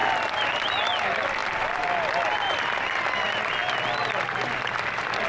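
Golf gallery applauding a holed par putt: steady clapping from a crowd, with faint voices among it.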